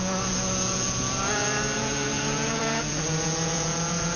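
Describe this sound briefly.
Spec Racer Ford Gen3's four-cylinder engine under race load, heard from the cockpit.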